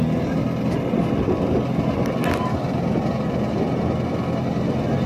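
Willys Jeep engine running steadily while the rear-mounted backhoe works, with a sharp click about two and a half seconds in.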